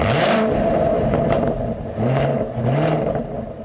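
Car engine revving: a rev at the start, then two quick rising revs a little past two seconds and just before three, fading away near the end.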